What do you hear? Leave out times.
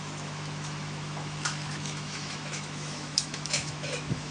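Hot-air rework gun blowing steadily, a constant fan hum with a hiss, heating a phone's SIM card connector at around 400 °C to melt its solder for removal. A few light clicks come through over it.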